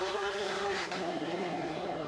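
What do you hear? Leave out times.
Endurance race cars accelerating along the circuit, engines rising in pitch through gear after gear, several cars overlapping one after another.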